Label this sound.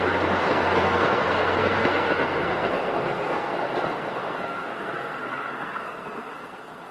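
train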